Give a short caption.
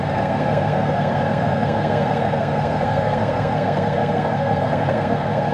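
Diesel pickup idling steadily through a 5-inch turbo-back exhaust with an Aero 5050 XL resonated muffler, a deep throaty sound at the tailpipe.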